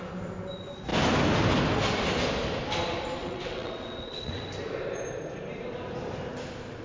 dans les couloir de la prison
enregistré lors du film Fleur de sel darnaud selignac
Saint-Martin-de-Ré, France